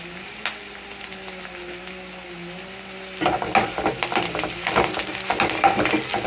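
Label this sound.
frying food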